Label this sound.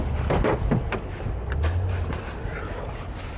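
car door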